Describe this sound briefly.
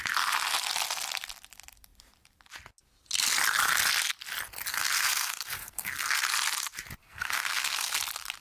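Crispy slime bowls, molded in ruffled silicone cups, squeezed and crumpled in both hands: the hardened crust crackles and crunches as it breaks into flakes.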